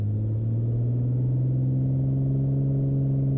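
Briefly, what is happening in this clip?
Beechcraft Bonanza's six-cylinder piston engine and propeller being run up to full takeoff power.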